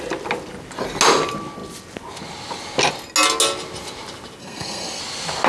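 Metal clanks and clicks from the tool carriage and die head of a Wheeler-Rex 6590 pipe threading machine being handled: about four sharp knocks a second or two apart, some ringing briefly.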